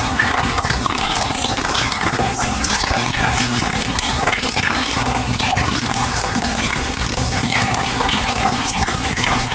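Steady background hiss with a low, even hum and a few faint ticks.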